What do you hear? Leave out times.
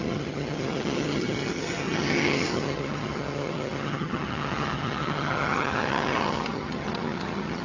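A procession of old Eastern Bloc cars, motorcycles and an army truck driving past one after another.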